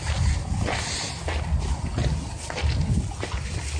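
Close rustling with scattered light clicks and a low, uneven rumble: movement and handling of clothing and gear right at the microphone.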